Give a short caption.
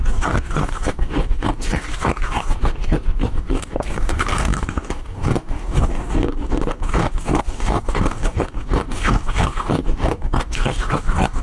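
Foam ice being bitten and chewed: a dense, continuous run of crisp crunches.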